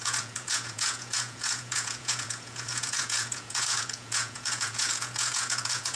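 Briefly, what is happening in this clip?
Gan magnetic megaminx being turned fast in a speedsolve.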